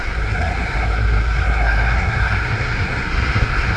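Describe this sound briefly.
Go-kart engine heard from the kart itself, its note climbing again and again as the driver accelerates out of corners, over a steady low rumble and a hiss from the wet track.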